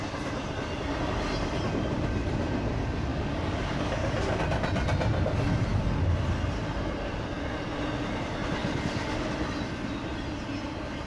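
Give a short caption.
Freight train cars rolling past close by.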